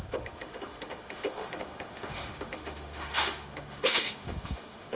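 Transfer paper and polyester fabric rustling as they are handled and fed at a heat-transfer roll press, with two louder rustles about three and a half and four seconds in. Light repeated mechanical clicking runs underneath.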